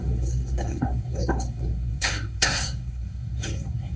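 Metal spatula scraping and clinking against a metal wok while stirring thick chili sambal, with a few louder scrapes about halfway through. A steady low hum runs underneath and stops near the end.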